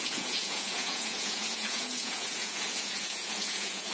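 Heavy rain falling steadily, an even hiss of water.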